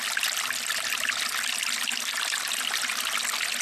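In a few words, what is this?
stream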